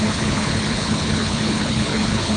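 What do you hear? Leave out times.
Paper machine running in production at about 810 m/min, making 80 gsm paper: a steady, loud mechanical roar with a constant low hum.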